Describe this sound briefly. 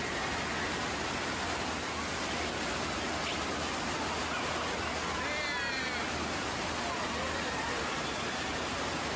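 Steady rushing of water pumped up the sheet-wave surface of a FlowRider wave simulator.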